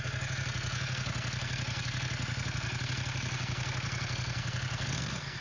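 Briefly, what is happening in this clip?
Ducati XDiavel's 1262 cc L-twin engine idling after a cold start, a steady pulsing beat heard close to the twin exhaust.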